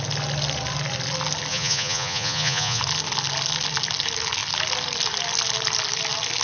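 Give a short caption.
Rice fryums (arisi vathal) sizzling and crackling steadily as they puff up in hot oil in an iron kadai, stirred with a perforated metal skimmer.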